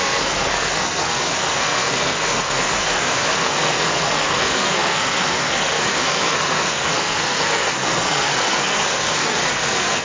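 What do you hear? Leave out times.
Heavy rain pouring steadily.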